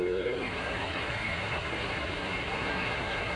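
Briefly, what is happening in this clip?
Continuous loud noise of heavy tunnelling machinery: a roadheader's spinning cutting head grinding into rock, with tunnel vehicles running.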